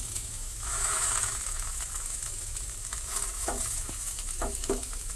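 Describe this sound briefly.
Moong dal pizza base sizzling gently in a pan on the gas flame, with a steady hiss.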